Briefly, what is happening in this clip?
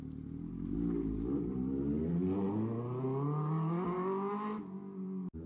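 Kawasaki ZX-6R inline-four on an aftermarket Arrow decat pipe with the dB killer removed, accelerating away.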